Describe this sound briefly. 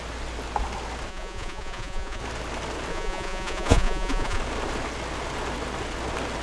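Steady rain falling.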